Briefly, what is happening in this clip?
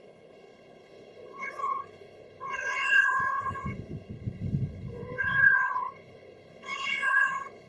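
Ten-day-old kittens mewing.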